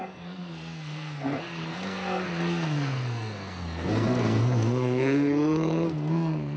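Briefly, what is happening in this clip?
Rally cars driven flat out on a tarmac stage, one after another. Each engine revs hard, its pitch climbing and dropping with every gear change, and grows loud as the car comes past.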